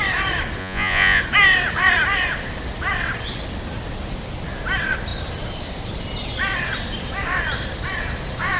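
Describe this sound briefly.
Birds calling over a steady background hiss in an outdoor nature ambience.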